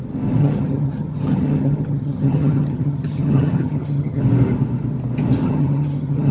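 Steady low rumbling noise with a few light clicks and taps.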